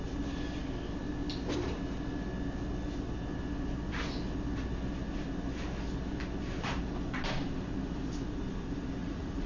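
A few short household knocks and clicks over a steady low room hum; the loudest comes about seven seconds in.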